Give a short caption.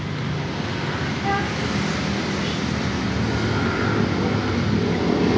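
Roadside traffic.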